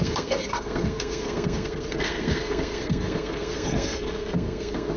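Inside a car with the engine idling: a steady hum, with a low thump about every one and a half seconds and a few small clicks.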